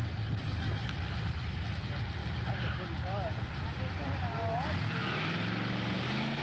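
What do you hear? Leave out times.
Drag-racing car engines running loud.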